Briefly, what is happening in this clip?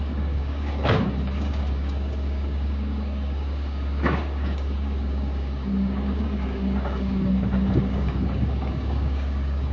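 Kobelco SK200 hydraulic excavator's diesel engine running steadily as it digs into an earth bank.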